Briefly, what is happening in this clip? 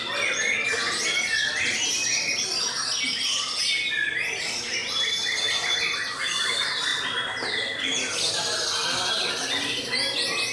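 White-rumped shamas singing without pause: a dense, overlapping stream of loud whistled phrases, rapid trills and sharp chirps from several birds at once.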